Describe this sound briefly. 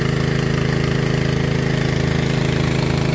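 Small engine of a 3-inch 'alkon' water pump running at a steady speed, pumping flushing water down the drill pipe of a hand-drilled borehole.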